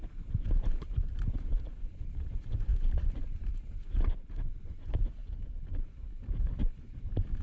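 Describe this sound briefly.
Mountain bike riding fast down a dirt forest trail: a steady low rumble of tyres and wind buffeting the microphone, with frequent sharp knocks and rattles as the bike hits roots and bumps.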